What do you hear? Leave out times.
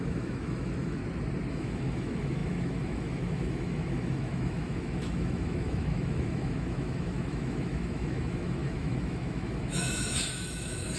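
MARC 7700-series stainless-steel passenger coaches rolling past close by, a steady loud rumble of steel wheels on the rails.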